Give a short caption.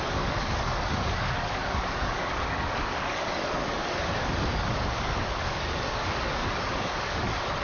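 Concrete mixer truck discharging its load down the chute, a loud, steady rushing noise without a break.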